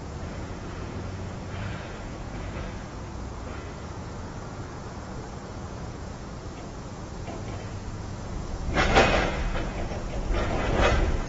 berlin wall of sound - am nordgraben. submitted byj.dickens & f.bogdanowitz 31/08/09